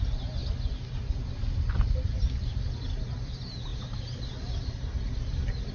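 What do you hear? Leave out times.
Wind buffeting the microphone as a steady low rumble, with faint, short, high bird chirps scattered through.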